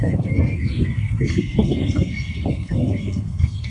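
Small birds chirping over a low, uneven rumble of wind buffeting the microphone; the rumble eases near the end.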